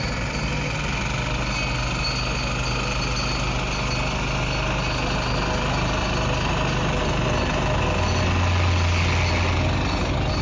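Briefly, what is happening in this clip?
Walk-behind double-drum vibratory roller running close by, its small engine and vibrating steel drums making a loud, steady rattling drone as it compacts the soil base of a new sidewalk.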